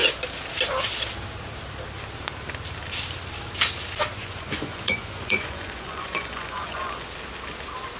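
A metal spoon clinking and scraping against ceramic soup and sauce bowls, several sharp clinks spread through, over a steady low hum.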